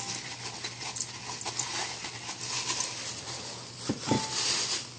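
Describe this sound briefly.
Dry glutinous rice grains pouring from a ceramic bowl into a pressure cooker's inner pot, pattering and rustling, with a few light knocks of bowl and hand against the pot.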